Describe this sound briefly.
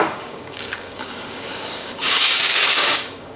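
Clear protective plastic film being peeled off a pocket projector's glossy casing.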